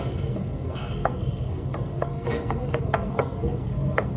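Knife chopping on a cutting board in uneven strokes: about a dozen sharp knocks at irregular intervals.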